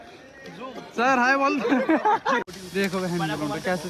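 Men's voices talking outdoors, in two stretches split by an abrupt edit cut about two-thirds of the way in.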